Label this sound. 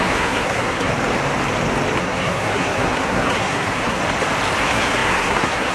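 waves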